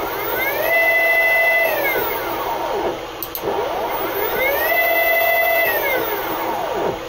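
Bench stepper motor, driven through a stepper driver by a GRBL controller, making two moves: each time its whine rises in pitch as it accelerates, holds steady for about a second, then falls as it decelerates to a stop.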